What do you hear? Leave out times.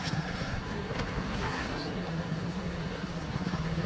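Steady mechanical hum: a constant low drone over an even rushing noise.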